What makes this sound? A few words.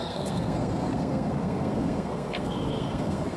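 bird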